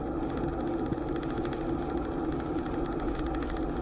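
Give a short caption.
Steady riding noise of a bicycle rolling along the road, a continuous hum and rumble picked up through a GoPro action camera.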